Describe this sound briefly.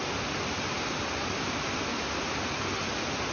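Heavy downpour on a tin roof, steady and unbroken.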